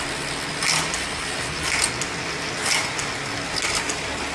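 Road bike drivetrain with the chain running over the rear cassette as the cranks are turned by hand. Sharp shift clicks come about once a second as the cable-operated rear derailleur moves the chain up onto larger sprockets. The freshly adjusted derailleur is shifting cleanly and precisely.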